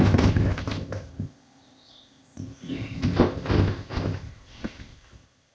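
Knocks, thuds and light clattering of gear being handled and moved on a concrete floor, in two bursts with a second of silence between them.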